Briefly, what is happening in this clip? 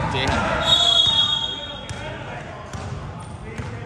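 Indoor basketball game in a large, echoing sports hall: the ball bouncing on the court floor amid players' voices calling out.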